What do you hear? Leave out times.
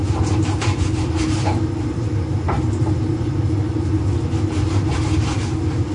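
A lidded pot of fish soup boiling on a gas stove burner: a steady low rumble with a few faint ticks.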